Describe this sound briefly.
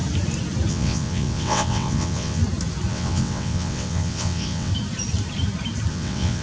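Outdoor ambience: a steady low rumble with faint scattered ticks and a few short high chirps.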